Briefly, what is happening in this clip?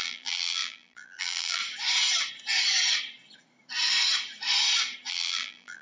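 Cockatoo calling.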